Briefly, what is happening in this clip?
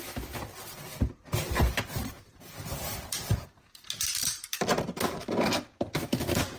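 Cardboard shipping box being handled on a desk: irregular taps, knocks and scrapes of hands and box, broken by a few short silences.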